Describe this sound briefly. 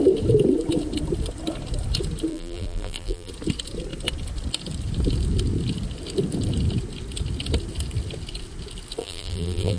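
Underwater recording through a camera housing.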